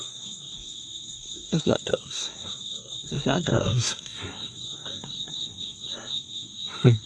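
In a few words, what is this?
insects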